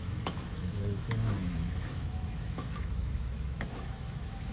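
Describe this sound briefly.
Wooden spatula stirring chicken pieces in a large steel wok, with about six irregular scrapes and knocks of the spatula against the pan over a steady frying sizzle.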